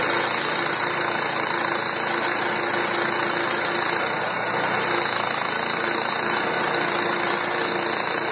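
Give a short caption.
Portable bandsaw mill running steadily: its small engine drives the band blade as it saws lengthwise through a hardwood log.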